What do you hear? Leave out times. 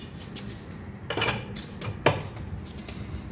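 Metal tools and parts clinking and clanking against each other.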